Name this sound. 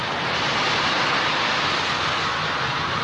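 steam locomotive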